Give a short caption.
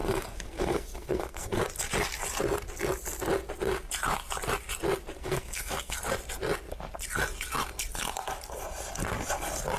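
Frozen honey ice slabs being bitten and chewed up close, a steady run of crisp, brittle crunches one after another.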